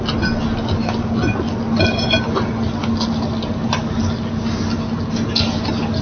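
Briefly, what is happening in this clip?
Close-up mouth sounds of people eating sisig and rice with their hands: chewing, with many short smacks and clicks scattered irregularly. A steady low hum runs underneath.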